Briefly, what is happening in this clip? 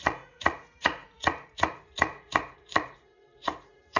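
Chef's knife slicing a red chili pepper into thin rings on a wooden cutting board.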